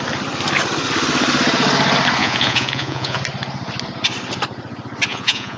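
A motor vehicle's engine passing close by, growing louder about one and a half seconds in and then fading away.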